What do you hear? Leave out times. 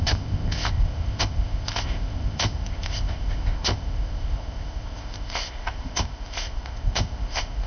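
A long-handled digging tool jabbed into sand again and again.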